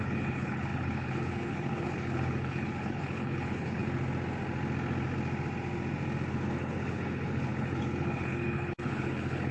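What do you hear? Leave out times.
Farmtrac 42 HP tractor's diesel engine running at a steady speed.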